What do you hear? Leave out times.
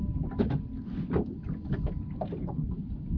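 Water lapping against the hull of a small drifting boat, over a steady low rumble, with a run of small clicks and knocks from tackle being handled.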